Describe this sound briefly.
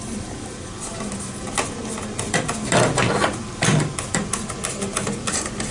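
Scattered clicks, taps and light knocks of hard plastic parts being handled and pressed together: a battery holder being wiggled onto a weather-station sensor housing and its screws set in place.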